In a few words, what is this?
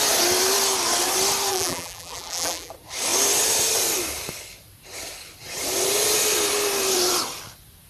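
RC snowcat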